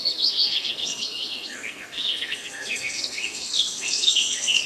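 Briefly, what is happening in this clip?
Songbirds chirping and twittering.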